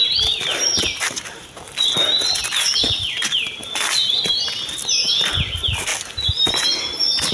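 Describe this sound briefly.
A bird in the trees repeating a short, high call that falls in pitch, over and over, with footsteps on a forest path underneath.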